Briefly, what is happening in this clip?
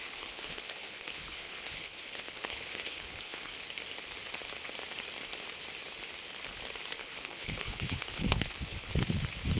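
Steady rain falling, an even hiss.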